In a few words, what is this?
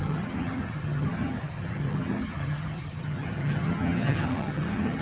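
engine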